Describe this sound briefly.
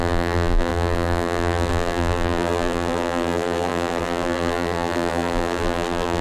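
Flood-swollen river rushing past in a steady wash of water noise.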